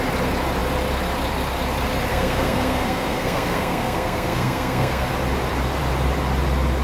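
Steady low rumble of bus engines and road traffic, with a faint engine hum.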